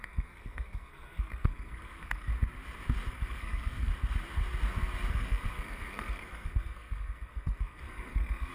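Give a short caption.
Motocross bike engine heard from a helmet camera, revving up and down as the bike is ridden hard, with wind buffeting the microphone.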